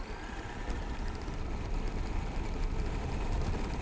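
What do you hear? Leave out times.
Traxxas X-Maxx RC monster truck driving on a gravel track, heard from a camera mounted on the truck.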